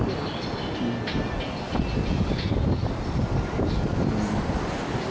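Strong sea wind buffeting the microphone: a loud, gusty, rumbling rush, with surf on the beach behind it.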